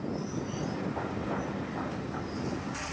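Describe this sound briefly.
Steam-hauled passenger train running, its carriage wheels clicking and clattering over rail joints and points.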